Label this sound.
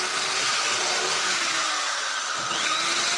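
power tool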